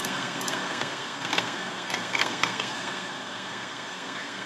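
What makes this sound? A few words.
mouse click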